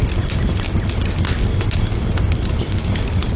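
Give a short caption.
Wood fire crackling in a fireplace.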